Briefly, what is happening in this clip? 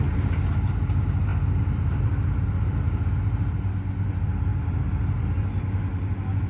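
Heavy diesel engine idling steadily, a low even hum.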